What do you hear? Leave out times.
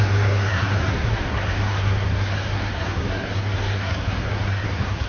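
Loaded coal cars of a freight train rolling past, a steady rumble of wheels on rail with a deep hum underneath.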